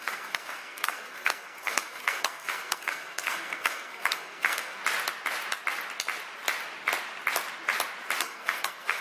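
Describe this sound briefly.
Concert-hall audience applauding.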